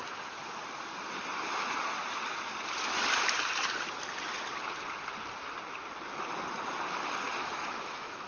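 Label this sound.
sea waves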